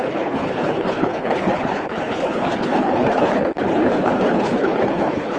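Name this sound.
train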